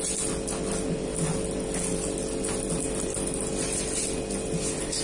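Soft, repeated swishes of a silicone pastry brush spreading an oily herb sauce over a tortilla on parchment paper, over a steady low hum.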